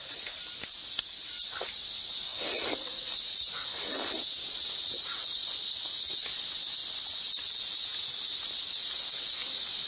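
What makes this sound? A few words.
insects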